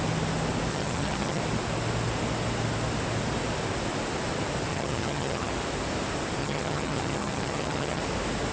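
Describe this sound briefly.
Waterfall running: a steady, even rush of falling water that does not change.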